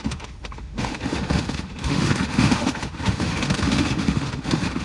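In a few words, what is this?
paper bag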